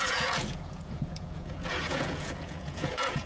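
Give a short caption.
Muddy water and ore slurry pouring from a pan into a bucket, splashing in several separate gushes over a steady low hum.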